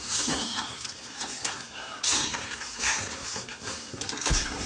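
Blows landing in a staged fist fight: a run of sharp hits and scuffles, with two heavy low thuds near the end.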